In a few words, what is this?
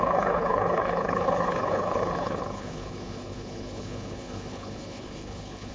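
mechanical hum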